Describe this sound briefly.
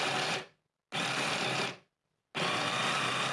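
Braun hand blender's mini chopper attachment mincing cold raw chicken into paste.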